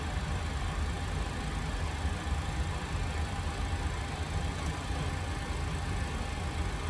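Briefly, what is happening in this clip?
Boeing Business Jet (737) on the ground during engine start, heard from the cockpit: a steady low rumble with a constant hum, and a few faint clicks.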